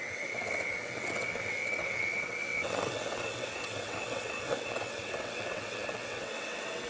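Electric hand mixer running with its beaters in wet cookie batter in a glass bowl. The motor's whine rises as it spins up at the start, holds steady, then steps up to a higher pitch about two and a half seconds in.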